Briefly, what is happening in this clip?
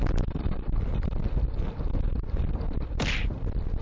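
Heavy wind buffeting on the microphone of a bicycle-ridden action camera at speed.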